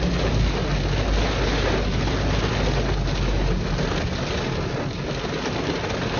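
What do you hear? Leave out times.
Heavy rain falling on a car's windshield and body, heard from inside the car, with the steady noise of the car running on a wet highway underneath and a low rumble that comes and goes.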